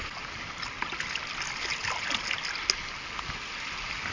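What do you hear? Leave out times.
Water trickling and splashing as a cast net is hauled out of shallow muddy water, with scattered sharp splashes and clicks.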